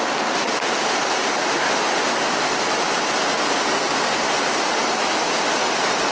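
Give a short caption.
Steady rush of whitewater in the Passaic River rapids below the Great Falls, an even hiss-like roar of moving water.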